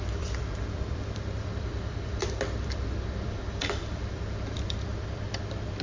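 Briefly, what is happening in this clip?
Steady low machinery hum of a ship's bridge.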